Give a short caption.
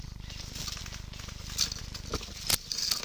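Dry leaves crunching and twigs snapping and scraping against a gun-mounted camera as it is pushed through dense brush, in irregular sharp crackles. Under them runs a steady low rumble of handling or wind noise on the microphone.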